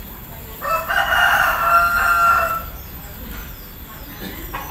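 A rooster crowing once, a single drawn-out call lasting about two seconds that starts about a second in.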